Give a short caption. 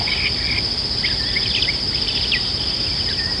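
Insects keep up a steady high-pitched drone.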